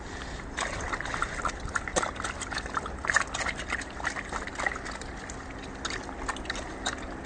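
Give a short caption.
Pigs slurping and sucking up a liquid feed of produce and water from shallow pans: a continuous, irregular run of wet sucking, dribbling and splashing sounds.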